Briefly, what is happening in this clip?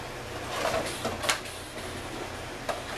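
Workbench handling sounds.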